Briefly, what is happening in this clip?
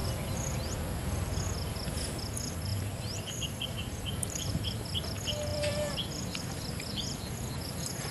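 Insects chirping.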